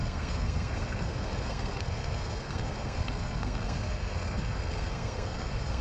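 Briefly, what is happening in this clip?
Fountain water splashing steadily into its basin, from a jet arcing out of a frog statue and water spilling from a raised stone bowl, with a low rumble underneath.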